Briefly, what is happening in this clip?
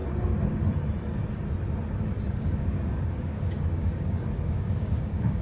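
Electric commuter train heard from inside the carriage: a steady low rumble of wheels on the rails with a steady whine from the electric drive.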